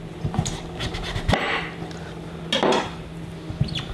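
Chef's knife cutting a peeled butternut squash in half lengthwise on a wooden cutting board, with a sharp knock about one and a half seconds in and a second knock near three seconds as the halves part on the board.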